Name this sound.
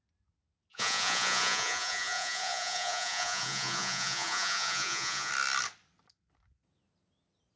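impact driver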